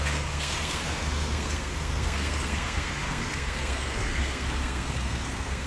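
Steady ambience of light drizzle falling outdoors: an even hiss with a low rumble underneath.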